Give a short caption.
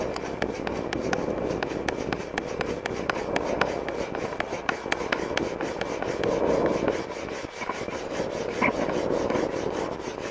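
Bamboo fire saw: a bamboo piece rubbed rapidly back and forth across a notched bamboo section, a steady dry scraping that goes on with only a couple of brief pauses, the friction that builds heat and dust toward an ember.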